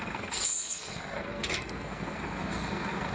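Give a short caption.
Avia trial truck's diesel engine running steadily as the truck crawls over rough ground.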